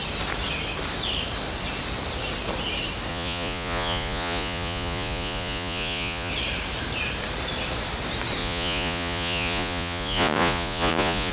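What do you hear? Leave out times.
Rainforest insect chorus: a steady high buzz with scattered short chirps.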